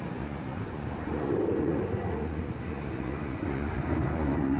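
Road traffic passing over a railroad grade crossing: car engine and tyre noise that swells about two seconds in and again near the end as an SUV drives across the tracks.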